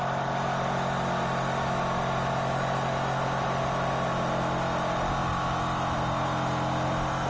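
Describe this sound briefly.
Corded electric jigsaw running without a break, its blade cutting through wood.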